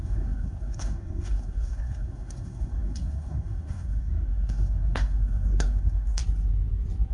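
Wood campfire crackling, with sharp pops every second or so over a low steady rumble; the pops grow stronger in the second half.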